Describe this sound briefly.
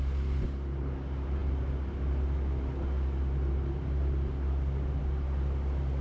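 Boat outboard motor running at low speed, steady.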